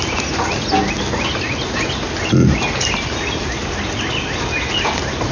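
A near-quiet pause broken by a man's brief 'hmm' about two seconds in, with faint, scattered high chirps in the background.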